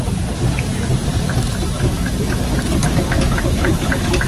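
Steam traction engine moving slowly at walking pace: a steady low mechanical rumble, with light ticking and clanking setting in from about one and a half seconds in.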